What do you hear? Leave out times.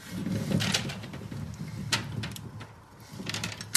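Brined black olives tumbling out of a metal colander onto a paper-lined tray: an irregular patter of small clicks and paper rustle.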